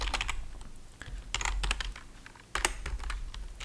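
Computer keyboard being typed on: faint key clicks at irregular intervals.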